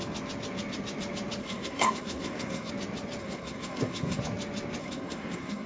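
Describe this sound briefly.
A Frenchton puppy scratching at its new collar with a hind leg.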